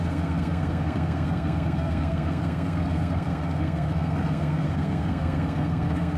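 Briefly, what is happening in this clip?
Maxxi Bimo 110 Plus rice combine harvester running steadily as it cuts and threshes standing rice, a constant loud engine and machinery drone.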